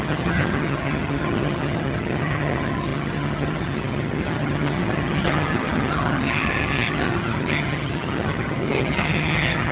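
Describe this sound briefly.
Echoing crowd chatter fills a large sports hall, with a few sharp thumps scattered through it.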